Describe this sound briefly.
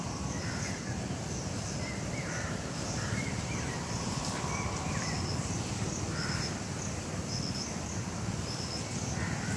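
Woodland ambience: an insect chirping in short high pulses that repeat steadily, with scattered short bird calls, over a steady low rumble.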